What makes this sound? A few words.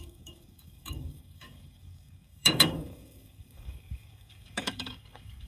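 cast iron skillet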